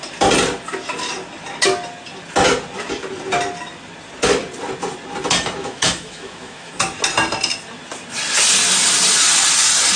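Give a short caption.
Dishes clattering with several sharp knocks.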